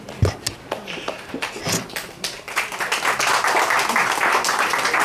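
Audience applause: a few scattered claps at first, building to steady clapping from about two and a half seconds in. There is a low thump about half a second in.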